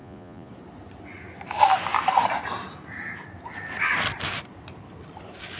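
A desi puppy yelping, loud and sharp about one and a half seconds in and again more weakly about three and a half seconds in, as a sore spot on its skin is handled. The owner takes the spot for a tick, or else a wound.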